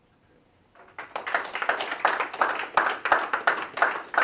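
Audience clapping, starting about a second in.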